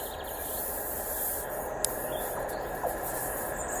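Class 47 diesel locomotives approaching in the distance: a steady hiss and rumble that grows slightly louder, with a single sharp click about two seconds in.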